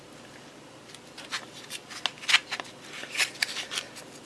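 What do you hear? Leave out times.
Plastic squeeze bottle of sour cream being handled and squeezed over a plate: scattered small clicks and crackles of plastic.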